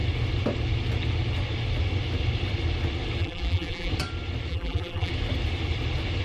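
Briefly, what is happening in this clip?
Sliced sausage sizzling steadily in a cast-iron skillet as it browns and renders its fat, over a steady low hum. A few sharp knife taps on a wooden cutting board come as garlic is minced.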